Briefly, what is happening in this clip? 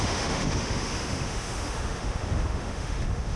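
Ocean surf breaking and washing up the beach, with wind buffeting the microphone.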